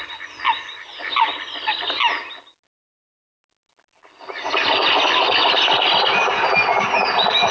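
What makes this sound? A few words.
coot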